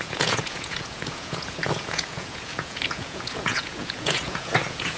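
Persian cat eating canned wet food from a stainless steel bowl, close up: irregular wet smacks and chewing.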